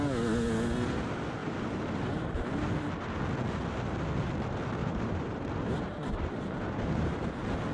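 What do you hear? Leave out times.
Motocross dirt bike engine running hard, its revs rising and falling over and over as the rider accelerates and shifts around the track, with steady rushing noise underneath.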